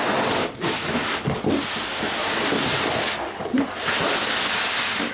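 Cardboard box being handled and slid about: spells of scraping, rustling cardboard noise with a few light knocks.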